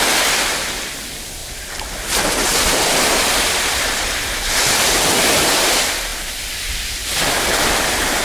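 Small sea waves washing onto a beach, swelling and fading every two to three seconds, loudest about halfway through, with the splashing of a swimmer wading out through the shallows.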